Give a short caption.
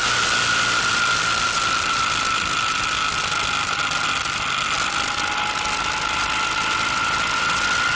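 Motorcycle riding along at a steady cruising speed: engine noise under wind rushing over the bike-mounted camera's microphone, with a steady high whine that drifts slightly in pitch.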